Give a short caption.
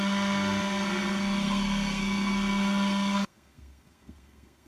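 The 500 W spindle motor of a desktop CNC 3018 runs at a steady high whine while milling aluminium.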